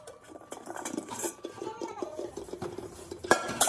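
Pressed steel gas-cylinder end caps clinking and scraping as they are handled in sand. Two loud ringing clangs come close together about three and a half seconds in.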